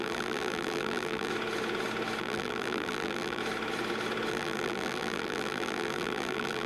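Movie projector running: a loud, steady mechanical whir with a fast, even clatter of the film being advanced through the gate.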